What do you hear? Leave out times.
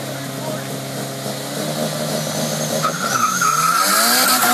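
Two turbocharged street-race cars, an AWD Eagle Talon and an H22-engined turbo Honda Civic EG, idling side by side.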